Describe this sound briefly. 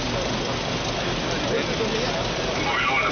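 Scattered distant voices calling out over a loud, steady background noise.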